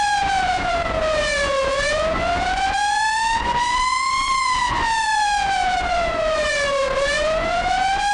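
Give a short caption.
Ambulance siren on wail.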